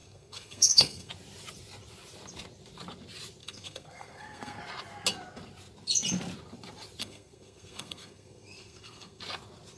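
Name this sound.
rooster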